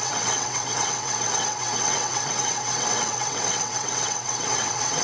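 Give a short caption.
Lathe boring out a cast iron bore with a homemade boring bar tipped with a sharpened broken carbide end mill: a steady running and cutting noise with a thin, high, steady whine over it.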